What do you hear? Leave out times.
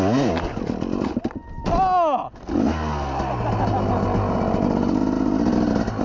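Dirt bike engine being ridden.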